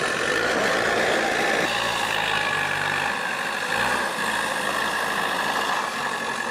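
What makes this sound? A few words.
backhoe loader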